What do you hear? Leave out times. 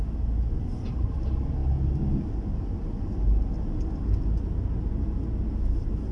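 Steady low rumble of tyres and engine heard from inside a moving car's cabin.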